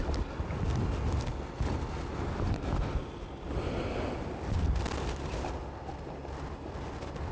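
Steady low hum of a portable generator powering an induction furnace, with a few faint scattered knocks and footsteps on gravel.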